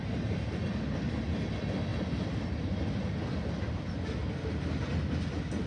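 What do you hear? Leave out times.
Freight cars of a manifest train rolling past, with a steady rumble and the clickety-clack of wheels over rail joints.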